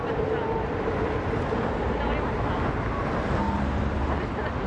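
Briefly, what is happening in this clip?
Road traffic passing on a busy city street.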